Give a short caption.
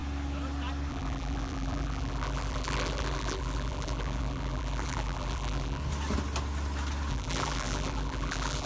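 Truck-mounted Jatayu litter-vacuum machine running with a steady low drone as its wide flexible hose sucks up litter.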